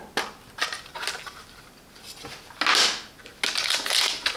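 Plastic power bank case being opened by hand: a few light plastic clicks, then a short scraping slide about three seconds in as the cover comes off, followed by the crackling crinkle of a small plastic bag being handled.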